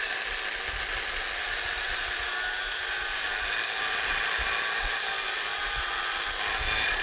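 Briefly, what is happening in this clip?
Corded angle grinder with a cut-off wheel cutting through a steel hinge piece, its motor pitch wavering as the wheel bites.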